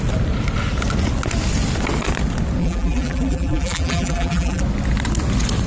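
A cat crunching dry kibble: scattered crisp clicks over a steady low rumble.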